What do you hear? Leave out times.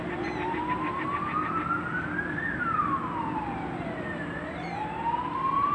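Emergency-vehicle siren wailing.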